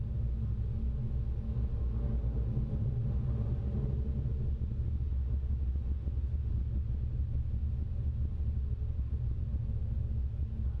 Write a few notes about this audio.
water pumping station. geophone on metallic structure and very small microphones inside. heavy amplified sounds.